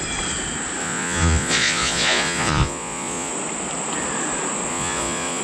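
A few light knocks and clatters against a kayak over a faint, steady outdoor hiss. The knocks come in a short cluster about one and a half seconds in.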